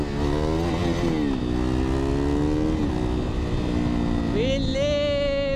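Sport motorcycle engine pulling hard through the gears, its pitch climbing and dropping back at each shift, then easing off about three seconds in. Near the end a long high-pitched cry sounds over it, followed by a second, shorter one.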